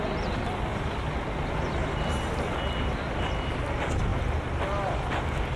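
Open-air ambience: a steady low rumble of distant traffic with faint far-off voices calling. Three short high tones sound near the middle, and a single thump comes a little past the middle.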